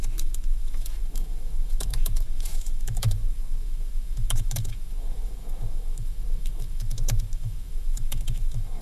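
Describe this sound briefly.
Typing on a computer keyboard: irregular runs of keystrokes, over a low steady hum.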